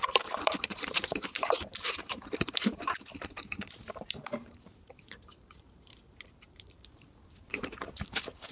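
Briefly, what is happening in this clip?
Close-miked eating sounds, sped up to double speed: chewing, lip smacks and sticky mouth noises of chocolate cake and soft chocolate desserts.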